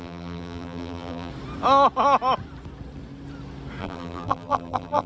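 Jet ski engine idling with a steady low hum as the craft drifts slowly on open sea. Over it come short, high, excited cries: three about two seconds in, then a quick run of them near the end.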